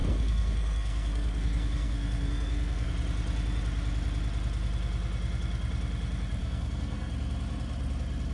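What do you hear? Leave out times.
Harley-Davidson Road Glide Special's V-twin engine idling steadily through Vance & Hines slip-on mufflers.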